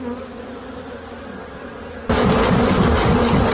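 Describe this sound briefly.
Honey bees buzzing around an open hive box as they are smoked.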